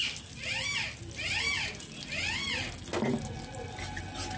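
An animal's high squeaky call repeated about once a second, each call rising and then falling in pitch. There is a single metal clank of the spatula against the aluminium kadai about three seconds in.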